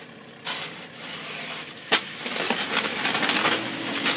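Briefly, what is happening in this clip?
A Schäffer 2445 Nordic HD four-wheel-drive loader's engine running under load, its pitch stepping up and down as it works.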